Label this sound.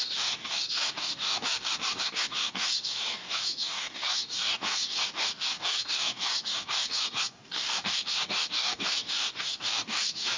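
paintbrush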